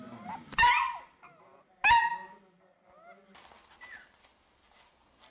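A puppy barks twice, two sharp high yaps about a second apart, with softer whines around them. Newborn puppies then make faint high squeaks.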